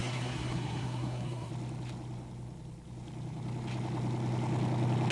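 A workboat's engine running with a steady low hum, easing off slightly midway and getting louder near the end.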